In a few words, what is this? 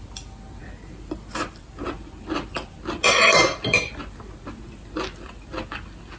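cutlery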